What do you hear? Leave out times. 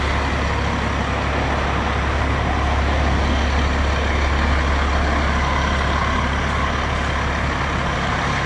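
Heavy American-style semi-truck's diesel engine running at low revs as the truck creeps forward at walking pace, a steady low drone.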